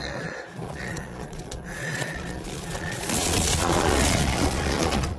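A hand stirring through loose ring cereal in a plastic bag: rustling plastic and rattling cereal, louder about three and a half seconds in.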